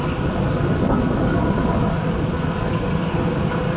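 Evinrude G2 two-stroke outboard motor running steadily as the boat moves along, mixed with the rush of water past the hull.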